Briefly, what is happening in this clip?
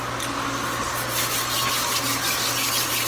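Chewing a chewy candy.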